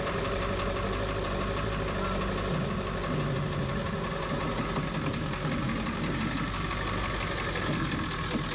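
Ford Bronco's 7.3 Powerstroke turbo-diesel V8 running steadily at idle while the truck creeps slowly forward, heard from directly underneath the vehicle.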